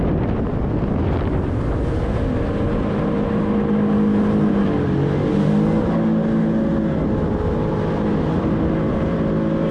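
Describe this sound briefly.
Jet ski engine running at speed, its pitch dipping and climbing back several times as the throttle is eased and reopened through turns, over a steady rush of water spray and wind.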